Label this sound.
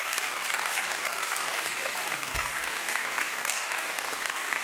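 applause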